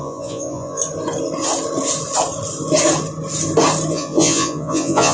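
Wooden spatula scraping and stirring a dry mix of fried onion, garlic and crushed peanuts in a non-stick frying pan: irregular rasping strokes about two a second, over a faint steady hum.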